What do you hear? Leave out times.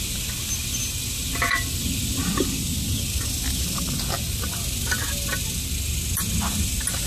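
Handling metal parts at a bench vise: a few sharp clicks and taps.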